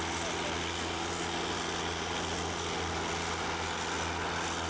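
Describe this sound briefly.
Tractor engine running at a steady speed: an even, unchanging low drone with no revving.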